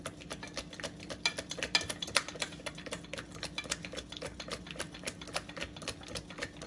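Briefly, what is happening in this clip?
A silicone-coated balloon whisk beating egg yolks in a glass bowl: rapid, continuous clicking and tapping against the glass.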